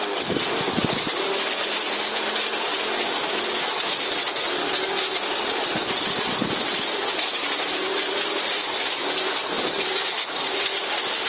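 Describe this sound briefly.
Inside the cabin of a 1983 Audi Quattro Group B rally car at speed on gravel: the turbocharged five-cylinder engine running hard, its pitch rising and falling, under a loud, steady hiss of gravel spraying against the underbody.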